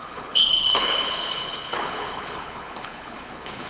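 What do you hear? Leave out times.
A basketball bouncing and being passed on a hardwood gym floor: about four separate thuds, each echoing in the large hall.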